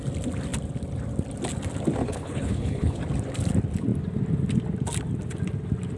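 Heavy wind rumble on the microphone aboard a small outrigger boat at sea, with a faint steady hum and a few short knocks and clicks.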